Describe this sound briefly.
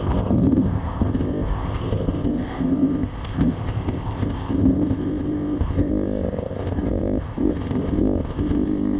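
Enduro motorcycle engine being ridden hard over rough dirt.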